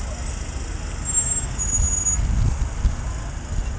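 Wind buffeting the microphone: an irregular low rumble that swells and gusts, with faint voices in the background.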